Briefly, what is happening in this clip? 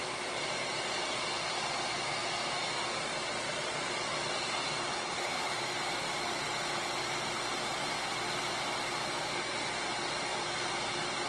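Bench grinder running steadily, a constant motor whir with a few fixed tones over a hiss, as a small plastic curling-shoe slider is held to its wheel for shaping.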